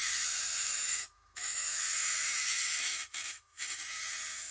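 Proxxon mini rotary tool running at slow speed, its small sanding disc grinding into the cut corners of a clear vacuum-formed plastic body shell to smooth away scissor tears. The sound is a steady hiss over a faint motor hum, and it cuts out briefly twice.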